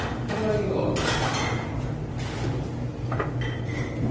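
Metal tongs and scissors clinking and scraping against a stone bowl and tableware while galbitang beef is cut and served: irregular clatter, with a few short sharp clicks near the end.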